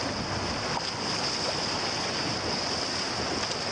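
River rapids: steady rushing of whitewater around a small paddled boat heading into the chute.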